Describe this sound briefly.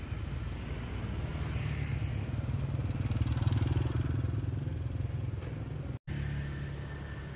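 Motorbike traffic on a road.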